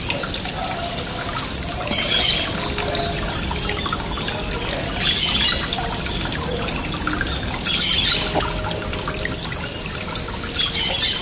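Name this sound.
birds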